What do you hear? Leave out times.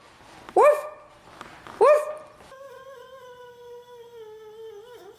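A sleeping dog whining: two long, high whines that slowly fall in pitch, with a short pause between them.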